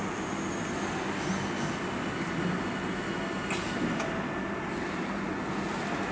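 Steady hum and running noise of workshop machinery, with a few light clicks, the clearest about three and a half seconds in.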